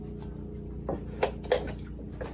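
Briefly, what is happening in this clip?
Bath water being scooped from a plastic bucket with a plastic bottle: a few sharp plastic knocks.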